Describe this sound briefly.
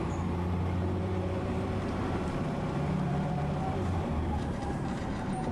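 Cummins ISCe diesel engine and Voith D851.3E automatic gearbox of a Transbus Trident double-decker bus on the move, heard from inside on the upper deck. The engine note rises and falls several times as the bus accelerates and the gearbox changes gear.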